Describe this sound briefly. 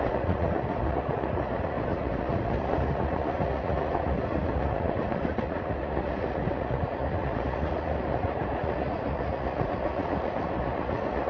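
Excursion train behind Canadian Pacific 4-6-2 steam locomotive No. 1201 rolling steadily along the track, with a continuous rumble and clatter of wheels on rail.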